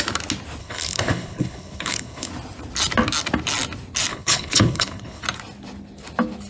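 Quarter-inch-drive hand ratchet with a 10 mm socket clicking in irregular runs as the pivot bolt of a snowmobile brake lever is backed out, with a couple of louder knocks about three and five seconds in.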